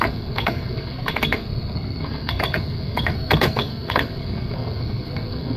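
Keys typed on an IBM mechanical terminal keyboard (the beige kind with a Field Exit key): about a dozen sharp clacks, alone or in quick little clusters, stopping a little after four seconds in.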